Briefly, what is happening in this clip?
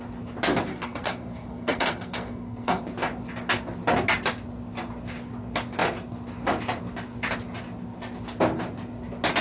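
Irregular light clicks and taps, about twenty of them, over a steady low hum.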